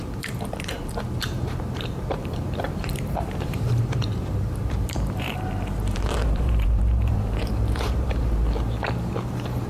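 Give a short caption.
Close-miked chewing of a chicken mayonnaise sandwich on soft white bread with lettuce: a steady run of small wet clicks and crunches.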